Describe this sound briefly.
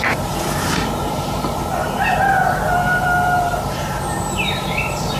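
A few sharp clicks and taps as a plastic glue bottle's cap is taken off and the bottle is handled, with faint bird calls in the background.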